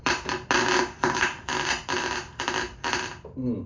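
MIG welder tacking steel deep inside a tube: about seven short bursts of arc sound, each a few tenths of a second, with brief breaks between. The welder finds the sound is not what he wants to hear, and it goes with porosity in the tacks from poor shielding-gas coverage.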